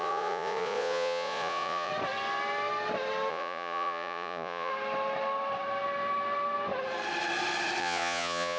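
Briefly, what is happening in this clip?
Ferrari F2002 Formula One cars' V10 engines at high revs, several cars overlapping. Their pitch climbs under acceleration and drops in steps at upshifts and on lifting off.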